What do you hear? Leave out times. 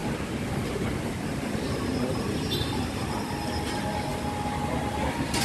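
Busy street traffic: a steady low rumble of vehicle engines and tyres close by.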